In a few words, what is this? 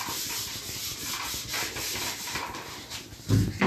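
whiteboard eraser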